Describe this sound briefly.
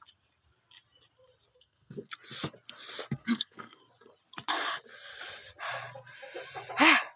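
Close-up mukbang eating sounds: a mouthful of rice and vegetables chewed with wet smacks and mouth clicks, in irregular bouts with short pauses between.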